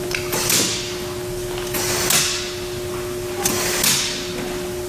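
Compressed air hissing in short sharp bursts, about every second and a half, as a dial-gauge tire inflator on a shop air hose fills IHC helper air bags through their fill valve. A faint steady hum runs underneath.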